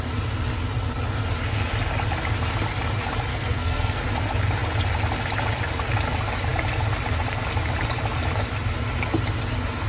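Hot oil sizzling and bubbling steadily around a puri deep-frying in a pan, with a few faint clicks of the spatula against the pan and a low steady hum underneath.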